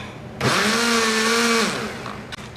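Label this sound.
blender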